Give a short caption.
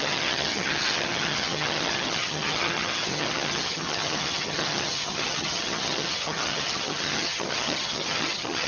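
Metre-gauge steam train hauled by 4-6-0T tank locomotive E327 running past close by: a steady rush of running and steam noise, with wheels clicking over the rail joints.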